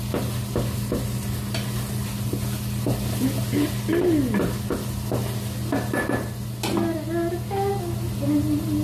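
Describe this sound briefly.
Meat frying and sizzling in a pan while a utensil stirs it, with scrapes and clicks against the pan, over a steady low hum.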